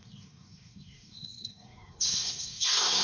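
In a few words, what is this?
frying batter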